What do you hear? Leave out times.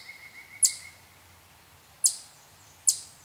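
Birds calling.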